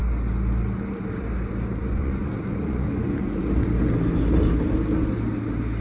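Steady mechanical rumble and hum of a slow CTEC fixed-grip chairlift in motion, swelling a little about four to five seconds in.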